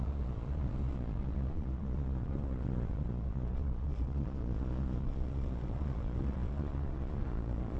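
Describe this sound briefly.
Steady low rumble and rushing noise of a moving vehicle, even throughout.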